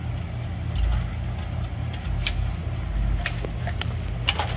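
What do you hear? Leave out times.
Tools clicking and clanking on metal as a 13 mm brake line bracket bolt is loosened.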